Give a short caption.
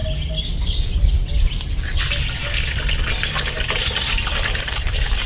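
An egg frying in hot oil in a wok.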